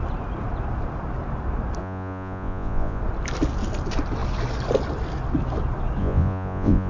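Small waves lapping and gurgling against a bass boat's hull, with a brief rustling burst about three and a half seconds in.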